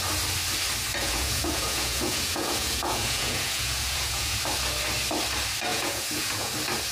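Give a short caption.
Diced potato, green beans and grated carrot frying in oil in a metal kadai with a soft sizzle, stirred with a wooden spatula that knocks and scrapes against the pan at irregular moments.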